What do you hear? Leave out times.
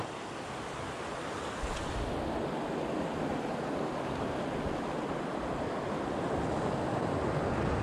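Sea waves washing, with wind buffeting the microphone as a steady rushing noise.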